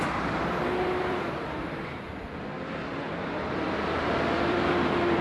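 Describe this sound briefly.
Two lorries passing close one after the other.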